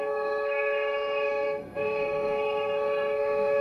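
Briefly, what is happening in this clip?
Horn of an LDE2100 (060-DA) diesel-electric locomotive hauling a cement train, sounding several notes at once. It gives a short toot.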